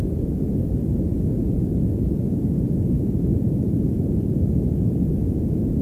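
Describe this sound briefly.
Steady "padded" white noise: artificial noise muffled so that the hiss is cut away and only a deep, even rush remains, unchanging throughout.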